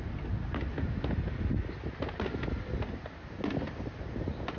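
Aerial fireworks shells bursting: several sharp bangs at irregular intervals, two of them close together about halfway through, over a steady low rumble.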